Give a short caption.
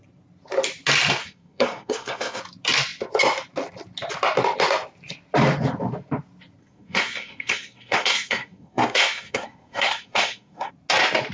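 Irregular clicks, knocks and rustles of a metal trading-card tin, its packaging and a stack of hockey cards being handled and set down on a glass counter.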